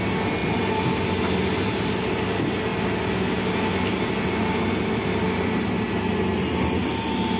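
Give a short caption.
Diesel engines of large hydraulic excavators running steadily under load, a continuous low hum with a noisy wash over it.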